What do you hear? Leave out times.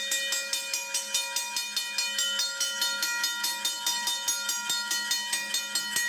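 Safetran mechanical railroad-crossing bell ringing, pretty loud: its electrically driven striker hammers the gong in a fast, even rhythm, with ringing tones sustained under the strikes.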